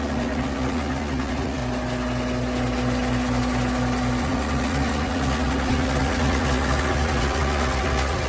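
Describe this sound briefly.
Caterpillar diesel engine of a CS-563E vibratory smooth drum roller running at a steady speed, heard close up at the open engine bay, with an even low pulsing and a steady hum.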